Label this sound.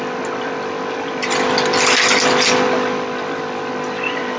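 plastic bag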